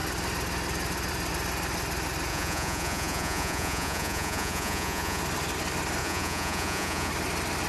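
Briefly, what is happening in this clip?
Mercedes-Benz 1622 truck's diesel engine running steadily, driving the Putzmeister concrete pump's hydraulics as the boom folds down.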